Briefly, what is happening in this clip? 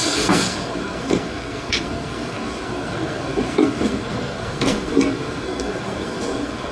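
Scattered metal clinks and taps as an adjustable wrench and the steel fittings of hydraulic hoses are handled and tightened.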